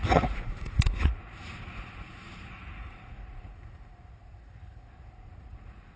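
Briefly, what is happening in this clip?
Airflow buffeting the microphone of a camera on a paraglider in flight.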